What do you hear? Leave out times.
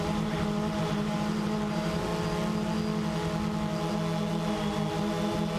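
DJI Phantom 2 quadcopter's four electric motors and propellers buzzing steadily in flight, heard loud and close from the camera mounted on the drone.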